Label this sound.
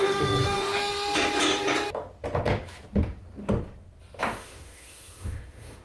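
car hatch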